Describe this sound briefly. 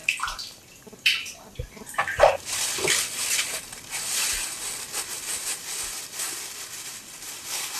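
Water splashing and sloshing as a bucket is drawn up out of a concrete well.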